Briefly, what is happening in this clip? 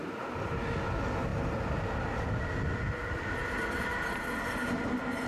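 Red electric locomotive running light past.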